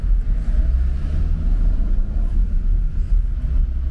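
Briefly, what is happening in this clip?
A vehicle driving on a motorway: steady low engine and road rumble.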